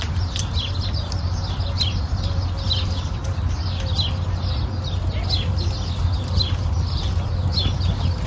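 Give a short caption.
Many small birds chirping, with short, falling calls repeated irregularly throughout, over a steady low hum.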